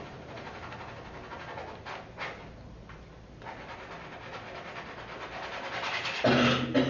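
Palette knife scraping and hatching paint on canvas, a soft scratchy rasp with a few light taps, swelling over the middle seconds. A short burst of a man's voice cuts in about six and a half seconds in.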